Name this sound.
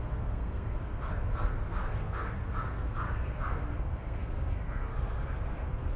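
bird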